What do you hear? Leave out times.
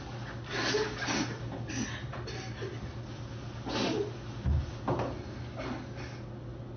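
A person sniffling and breathing in short, noisy bursts.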